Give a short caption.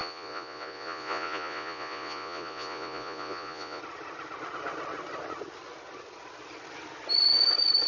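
Motorcycle riding with wind and road noise.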